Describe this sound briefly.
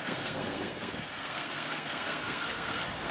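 A 22 kW nut butter grinding mill running steadily while roasted hazelnut paste is fed through it. It makes a dense, even mechanical rush with a thin high whine held over it.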